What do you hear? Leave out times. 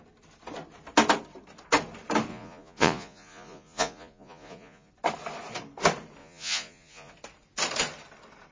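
Irregular sharp plastic clicks, knocks and snaps as a Canon iR-series copier's internal parts and covers are handled and pushed shut.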